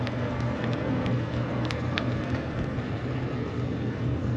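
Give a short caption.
Steady low mechanical hum under an even rushing background noise, with a few faint ticks.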